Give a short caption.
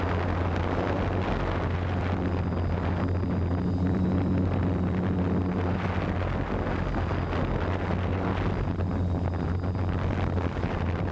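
DJI F550 hexacopter's six electric motors and propellers running in flight, heard from a camera on board: a steady low hum under a rushing noise that swells and fades.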